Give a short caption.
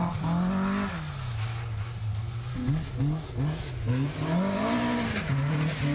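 Rally car engines revving hard as cars race along gravel stages, the pitch climbing and dropping again and again with each gear change and lift.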